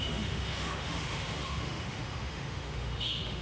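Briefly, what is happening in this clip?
Steady rumble and hiss of street traffic.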